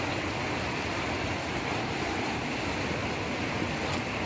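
Rain falling steadily on the house roof, a continuous even rushing hiss.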